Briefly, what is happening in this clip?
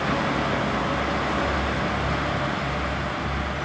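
KTR8000-series diesel multiple unit pulling out of the station: its diesel engines run under load and its wheels rumble on the rails.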